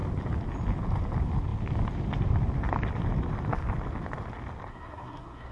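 Bicycle tyres rolling over a gravel path, a steady crackle of small stones with scattered sharper ticks, over a low rumble of wind on the camera microphone. The crackle fades about five seconds in.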